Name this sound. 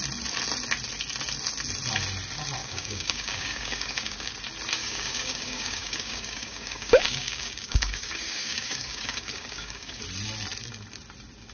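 frying pan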